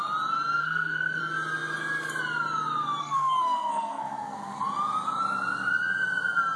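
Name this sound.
siren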